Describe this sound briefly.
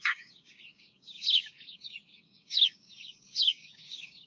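Birdsong.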